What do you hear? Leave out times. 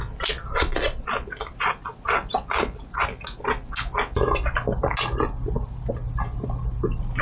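Close-up chewing of a crispy fried chicken drumstick coated in corn-soup seasoning powder.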